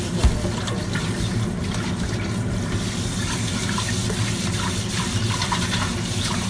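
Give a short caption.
Water running from a kitchen tap into a metal wok.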